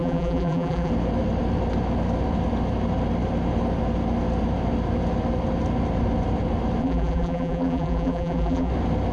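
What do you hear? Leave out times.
Steady machine hum, a low rumble with several fixed tones, unchanging throughout.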